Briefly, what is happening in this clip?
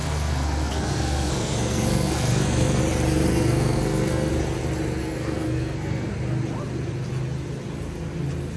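Downtown street traffic.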